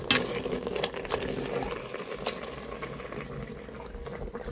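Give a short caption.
Soft cooked Jerusalem artichokes being mashed with a metal potato masher in a stainless steel Instant Pot insert: wet mashing with irregular clicks and scrapes of metal against the pot.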